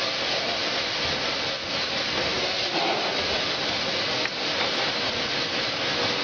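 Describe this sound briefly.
Vertical form-fill-seal packaging machine running: a steady mechanical hiss and rubbing noise.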